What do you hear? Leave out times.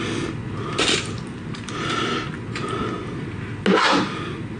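Metal spoon scooping ground-beef filling and clinking against the dish.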